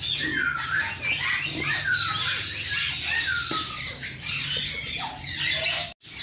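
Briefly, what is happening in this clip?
A crowd of caged aviary birds squawking and chattering together: many short calls, each sliding down in pitch, overlapping without pause.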